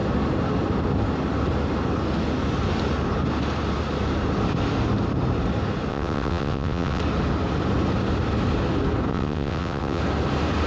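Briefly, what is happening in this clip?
Car driving on a wet road, heard from inside the cabin: a steady drone of engine and tyres with a low engine hum.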